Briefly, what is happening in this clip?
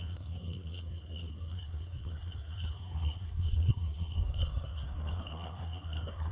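Insects chirring steadily in a high, rapidly pulsing trill, over a low rumble that swells now and then.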